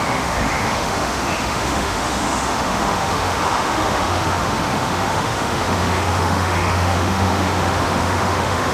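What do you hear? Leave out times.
Steady outdoor background noise with a low hum underneath and a few faint, short bird chirps scattered through it.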